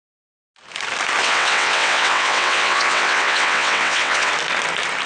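Crowd applauding, a dense patter of many hands clapping that starts about half a second in and tails off near the end.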